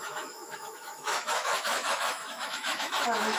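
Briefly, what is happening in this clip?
Intermittent scraping and rubbing.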